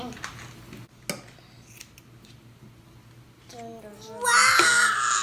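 A toddler's loud, high-pitched squealing cry with wavering pitch, starting about three and a half seconds in and lasting to the end. Before it, a few faint snips of hair-cutting scissors.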